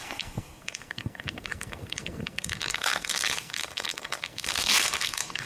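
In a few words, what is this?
plastic packaging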